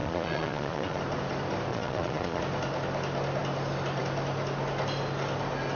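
Steady machine hum: a constant low drone over an even rushing noise, with a few faint ticks now and then.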